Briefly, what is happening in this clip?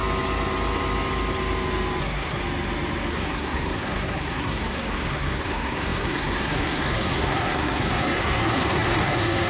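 Mercedes W124 E320's inline-six engine idling, with a steady whine from the electric air injection pump, whose bearing is noisy.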